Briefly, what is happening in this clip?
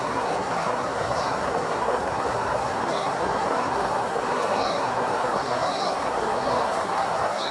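Small birds giving many short, high chirps on and off over a steady rushing noise.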